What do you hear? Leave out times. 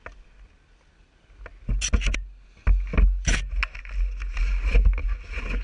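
Wind buffeting a GoPro's microphone, a heavy, uneven rumble, with scattered knocks and rubbing from the camera being handled.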